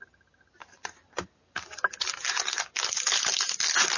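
A few light clicks, then, about two seconds in, a sports-card pack's foil wrapper is torn open and crinkles. The crinkling grows louder toward the end.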